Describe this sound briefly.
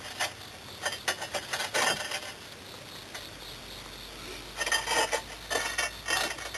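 Ceramic bowls clinking and knocking against the kiln shelves as they are set in place while loading a noborigama kiln.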